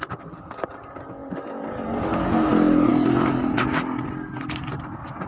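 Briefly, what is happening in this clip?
A cardboard shipping box is pulled and torn open around a plastic-wrapped computer case, giving scattered rips, crackles and crinkles.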